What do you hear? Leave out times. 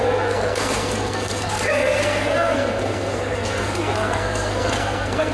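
Busy indoor badminton hall: scattered sharp racket hits on shuttlecocks and indistinct chatter from players, ringing in a large echoing room, over a steady low hum.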